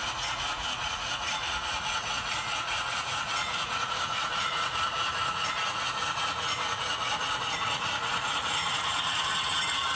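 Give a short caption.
HO scale model diesel locomotive and freight train running on the layout's track.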